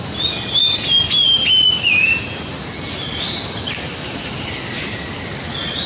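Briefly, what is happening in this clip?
Small songbirds chirping and calling.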